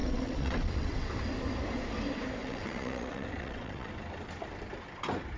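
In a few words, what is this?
vehicle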